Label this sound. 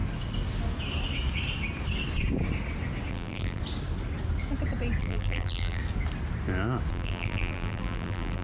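street ambience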